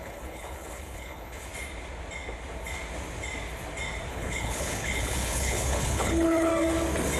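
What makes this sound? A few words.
passenger train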